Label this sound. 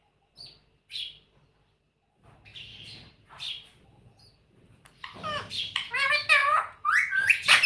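parakeet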